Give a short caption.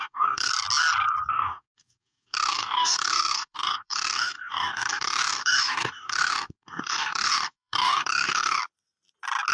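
A flock of demoiselle cranes calling: many loud calls overlap in quick succession, broken by a few short pauses.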